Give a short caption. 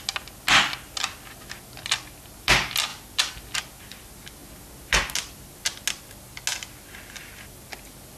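Small magnetic balls clicking and snapping together as strips and grids of them are split apart and set down on a hard table.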